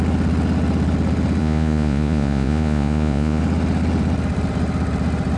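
A 1978 Harley-Davidson Shovelhead V-twin chopper engine runs under way at a steady, even beat. It gets slightly quieter about four and a half seconds in.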